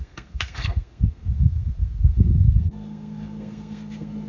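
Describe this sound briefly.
A large cardboard box being hauled through a doorway and set down on carpet.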